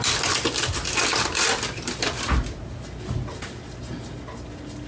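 Wrapper of a hockey card pack being torn open and crinkled, with a sharp crackle just after the start, for about the first two and a half seconds. After that there are only faint rustles and ticks as the cards are handled.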